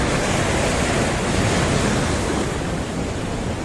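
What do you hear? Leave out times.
Small sea waves breaking and washing up on a sandy beach.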